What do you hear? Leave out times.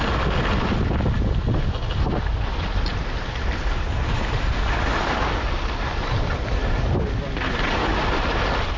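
Wind buffeting the microphone at skiing speed, mixed with the hiss and scrape of skis running over groomed snow.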